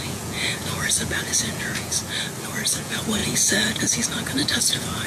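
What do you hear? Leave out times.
Low whispering and hushed voices, with scattered sharp hissing 's' sounds, over a steady low room hum.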